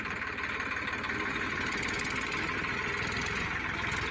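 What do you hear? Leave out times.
Eicher 480 tractor's diesel engine running steadily.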